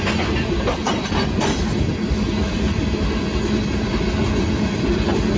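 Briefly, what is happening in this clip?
Loaded freight train of rock-filled gondola cars rolling past at speed: a steady rumble and clatter of wheels over the rail joints.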